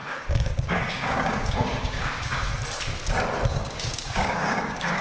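Two dogs play-fighting, growling and making a lot of rough noise. The vet judges it aggressive play and not a real fight.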